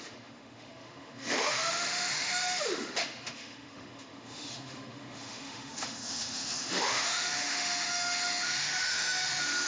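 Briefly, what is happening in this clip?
Ratchet clicking in quick, even strokes as the spring of a Stroud parachute launcher is wound, the ratchet keeping the spring from unwinding.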